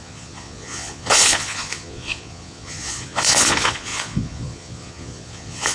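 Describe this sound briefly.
A stack of paper one-dollar bills leafed through by hand.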